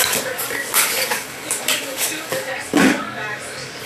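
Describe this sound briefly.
Handling noise of a small cardboard trading-card box and cards on a tabletop: scattered light clicks and taps.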